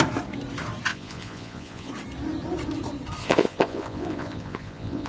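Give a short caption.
Hard plastic clicking and knocking as a Nerf Vulcan blaster and a 3D-printed rail attachment are handled.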